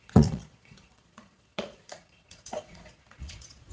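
A metal spoon knocking once against a stainless steel mixer-grinder jar, then a few faint clicks as it scrapes thick batter out of the jar into a glass bowl.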